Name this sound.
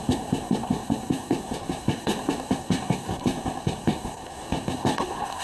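hammer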